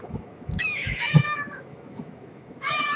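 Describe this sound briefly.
Young kittens mewing for food.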